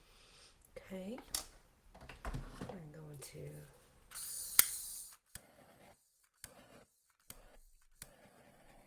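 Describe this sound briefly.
Small clicks and taps of paint supplies being handled.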